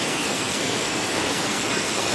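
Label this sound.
rapids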